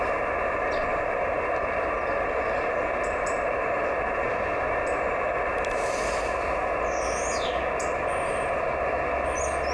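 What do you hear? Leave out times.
Hiss from an Icom IC-910H receiver on 432 MHz SSB: a steady band of noise that stops sharply above about 2.7 kHz.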